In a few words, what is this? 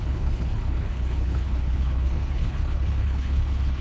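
tractor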